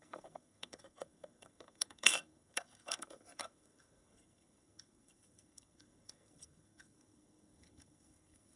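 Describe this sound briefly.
Small clicks and scrapes of fingers handling a plastic radio back and prying off its battery cover.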